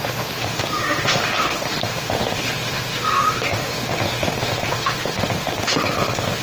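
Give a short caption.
Cats eating dry cat food mixed with rice: faint, irregular crunching, clicks and smacks of chewing, with a few short chirps in the background.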